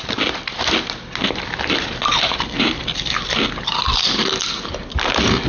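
Two people biting into and chewing crisp Lay's potato chips: a rapid, irregular series of crunches.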